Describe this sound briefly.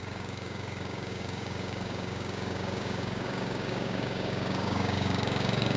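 Webb WER410HP petrol rotary lawn mower, its 132cc four-stroke OHV engine running steadily while mowing.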